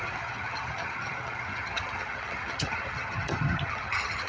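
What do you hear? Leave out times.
Handling noise from hands working an ointment tube on a pigeon chick close to the microphone.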